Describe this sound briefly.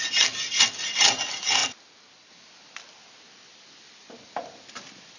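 Steel peeling spade scraping bark off a tamarack log in a quick run of strokes, about five or six, with a metallic ring.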